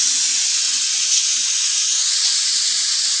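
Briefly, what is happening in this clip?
Aluminium pressure cooker letting off its steam after cooking.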